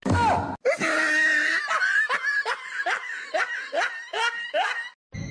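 A person laughing hard, a run of short "ha" sounds that fall in pitch, about three a second, cutting off suddenly about five seconds in.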